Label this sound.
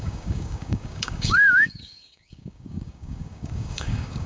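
whistling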